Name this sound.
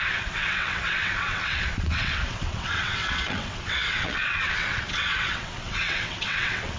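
animal call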